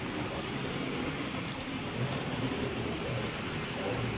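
H0m-scale model of the Rhaetian Railway Bernina Express train running along the track: a steady rolling hiss with a faint low motor hum.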